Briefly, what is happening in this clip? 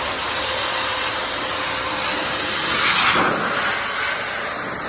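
Handheld electric air blower running at full blast, aimed into a car's front grille openings to blow out dirt. It is loud, with a few brief surges.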